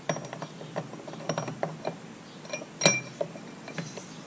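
Small steel transmission parts clicking and clinking together as they are fitted by hand onto a gear shaft in a Tuff Torq K66 hydrostatic transmission case. It is an irregular run of light metallic clicks, some with a brief ring, and the sharpest clink comes about three seconds in.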